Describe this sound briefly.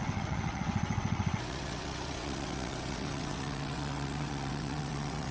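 Engine of a sawmill running through a milling session.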